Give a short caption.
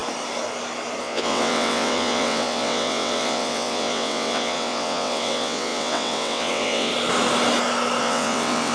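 Handheld hair dryer blowing steadily.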